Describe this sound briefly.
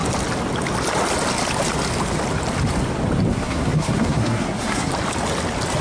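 Pool water splashing and sloshing as a swimmer swims breaststroke with frog kicks, heard from close to the water surface.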